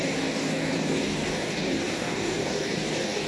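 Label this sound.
diesel engine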